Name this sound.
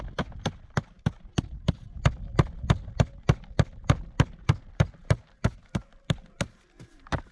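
slapping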